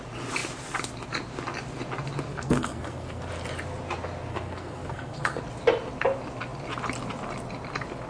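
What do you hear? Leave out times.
A person chewing and biting food close to the microphone: wet mouth clicks and crunches.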